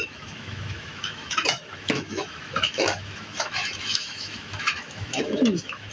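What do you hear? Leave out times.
Scattered clinks and knocks of plates and cutlery, with other small table noises, during a meal.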